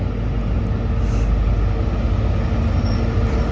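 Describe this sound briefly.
Diesel engine of a Class 43 HST power car running as the train pulls into the platform: a low rumble with a steady hum that grows louder as it approaches.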